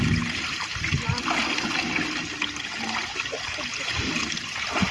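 Water trickling and gurgling steadily, with scattered small ticks and splashes.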